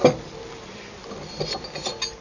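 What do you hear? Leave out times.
Scattered metal clinks and knocks as a raw whole chicken is pushed onto a rotisserie spit and its metal prongs are fitted, with an insect buzzing around near the microphone.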